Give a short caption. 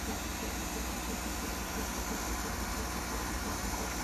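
Aquarium equipment running: a steady hiss over a low hum, with a faint, fast, regular pulsing.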